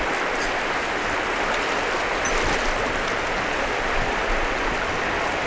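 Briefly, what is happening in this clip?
Steady rush of a shallow, rocky mountain creek running over stones.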